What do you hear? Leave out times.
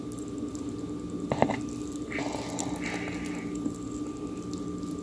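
Cooked potato pasta clumps being stirred with a utensil in a colander: soft, faint squishing of the moist pasta.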